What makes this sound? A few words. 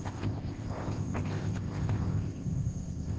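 insects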